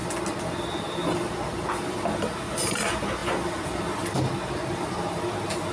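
Kitchen clatter: a few scattered clinks and knocks of pots and utensils, the loudest a solid knock about four seconds in, over a steady low hum.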